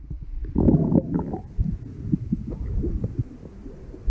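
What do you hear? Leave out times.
Muffled underwater sound of water churning around a submerged camera as a snorkeler swims: irregular low rumbling and gurgling with several louder surges.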